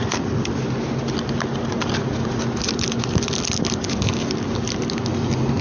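Cardboard parts box being opened and the plastic bag around a new camshaft position sensor crinkling: a run of short crackles and clicks, thickest about three seconds in.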